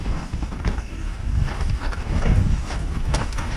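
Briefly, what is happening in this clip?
Mountain bike descending a rough forest trail, heard from the rider's helmet: a steady low rumble of wind on the microphone and tyres on dirt, with frequent rattles and knocks as the bike hits roots and stones.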